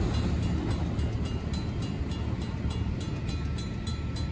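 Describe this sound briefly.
The last freight car of a train rolls over the crossing and the rumble of its wheels fades as the train moves away. Meanwhile a Safetran mechanical crossing bell rings with rapid, regular strokes while the crossing stays activated.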